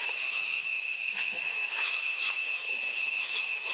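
Cicadas droning in a steady high-pitched whine with higher overtones.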